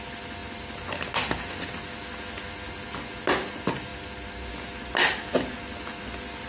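Three sharp knocks, each followed by a fainter one, as a glass of milk and a milk carton with a plastic screw cap are handled and set down.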